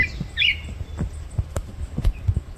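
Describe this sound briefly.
Songbird calls.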